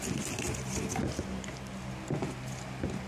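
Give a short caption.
Hands handling a plastic container and a ribbed vacuum hose: irregular small clicks, taps and rustles.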